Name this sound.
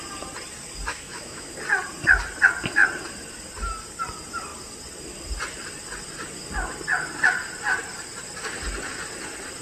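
turkey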